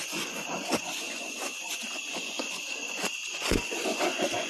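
Crickets chirring steadily in the evening grass, faint. A few soft rustles and knocks are heard, and one louder short thump comes a little past halfway.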